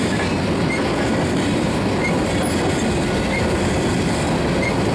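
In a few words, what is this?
freight train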